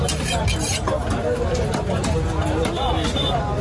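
A knife chopping pieces of fish on a wooden chopping block: about four sharp strikes, unevenly spaced, over background chatter of voices and a low steady rumble.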